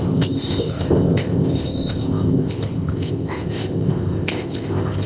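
Close-up eating sounds of a man chewing a mouthful of pancit canton noodles: chewing with short, irregular mouth clicks and smacks.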